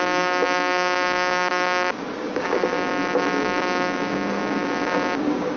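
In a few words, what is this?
electrical buzz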